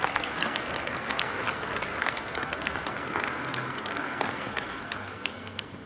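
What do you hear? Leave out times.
Audience applauding, many hands clapping at once.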